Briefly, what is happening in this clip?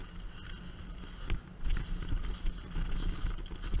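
Mountain bike rolling fast down a dirt trail: tyres running over packed dirt and loose stones with the bike rattling and wind on the microphone.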